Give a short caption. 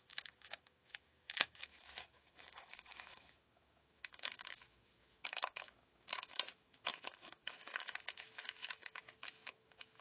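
Clear plastic packaging bags rustling and crinkling in gloved hands, in irregular bursts with a few sharp clicks: small accessories being unwrapped.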